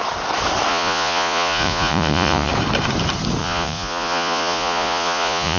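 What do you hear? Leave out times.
Wind buffeting the microphone while skiing downhill, mixed with the hiss and scrape of skis on packed snow.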